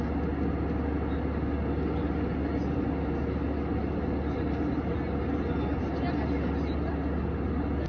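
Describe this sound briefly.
Steady airliner cabin noise in flight, a continuous rumble from the engines and air system, with indistinct voices.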